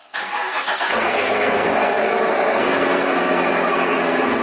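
Chevrolet Camaro SS's 6.2-litre V8 cold start. The starter cranks briefly and the engine catches about a second in, then settles into a loud, steady idle.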